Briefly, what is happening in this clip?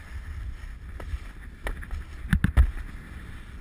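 Skis hissing and scraping over packed snow at speed, with wind buffeting the microphone in a steady low rumble. Several sharp knocks break in.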